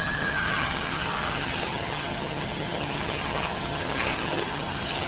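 Electric RC touring cars with 13.5-turn brushless motors racing on the track: faint high-pitched motor whines rise and fall a few times in the second half over a steady hiss of tyres and running gear. A steady high insect chirr sits underneath.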